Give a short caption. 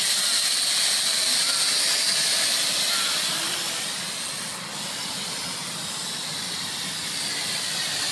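Small V929 toy quadcopter's motors and propellers whining steadily, the pitch wavering up and down with throttle.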